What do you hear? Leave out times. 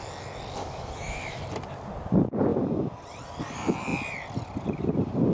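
Electric motor and propeller of a HobbyZone Super Cub RC plane whining in flight, its pitch sliding up and down with throttle and distance. The sound comes in a run of short clips joined by abrupt cuts.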